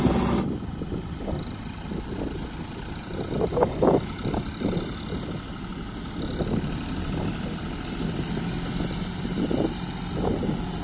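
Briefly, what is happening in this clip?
John Deere 5050D tractor's three-cylinder diesel engine running steadily as it pulls a loaded soil trolley, with scattered knocks and rattles.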